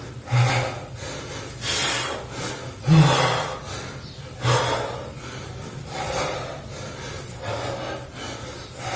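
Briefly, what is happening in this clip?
A man breathing hard from exertion during a set of one-arm kettlebell cleans with a 24 kg bell.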